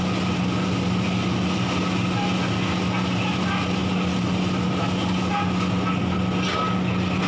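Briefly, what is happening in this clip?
Ginger-garlic paste and fried onions sizzling in hot oil in a large kadhai.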